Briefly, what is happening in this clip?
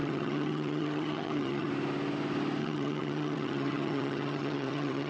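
Supercharged 408 stroker Ford V8 pulling on a chassis dyno: the engine note steps in pitch several times early on.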